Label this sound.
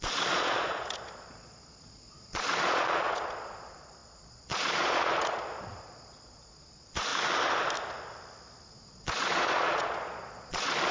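revolver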